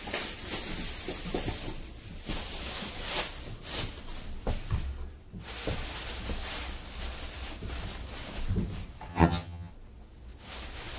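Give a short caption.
Plastic shopping bag rustling in repeated bursts as groceries are lifted out, with light knocks of packets and bottles being set down on a tile floor.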